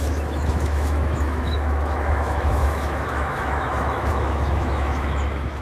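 Wind buffeting the microphone outdoors, a steady low rumble with a rushing hiss, and a few faint high chirps.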